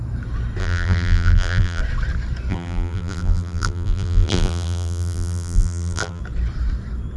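Wind rumbling on the microphone while a spinning reel and line are worked: a sharp click about three and a half seconds in, then a hissing whir for about a second and a half that ends in another sharp click.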